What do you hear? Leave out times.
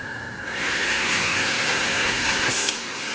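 FIRST Robotics Competition frisbee-shooting robot running its autonomous routine: electric motors start abruptly with a steady high whine.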